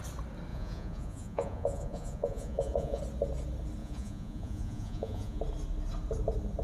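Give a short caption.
Felt-tip marker writing on a whiteboard: short taps and strokes in two runs as letters are formed.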